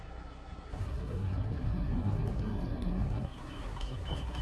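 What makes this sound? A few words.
car engine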